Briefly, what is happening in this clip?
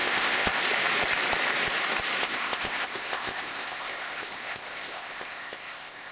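Audience applauding in a cathedral.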